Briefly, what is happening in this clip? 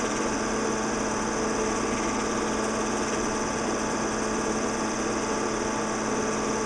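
Steady mechanical hum with several constant tones, unchanging throughout: a film projector running as silent home-movie film is played back.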